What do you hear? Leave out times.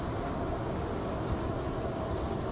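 Dishwashing in a commercial kitchen: a steady rumble of kitchen machinery.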